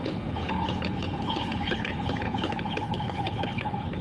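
Metal spoon stirring a thick foamy mixture in a steel tumbler, clinking and scraping against its sides in quick irregular ticks, over a steady high tone.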